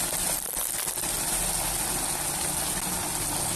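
A plastic sachet of tomato paste crinkling several times in the first second or so as it is squeezed out over the pot, then a steady soft hiss of the ground beef and potatoes cooking on low heat.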